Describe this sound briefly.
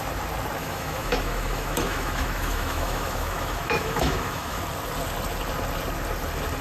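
Chicken and cabbage sizzling in a frying pan while a thick red sauce is stirred through with wooden spatulas, with a few sharp knocks of the wooden spatulas against the pan.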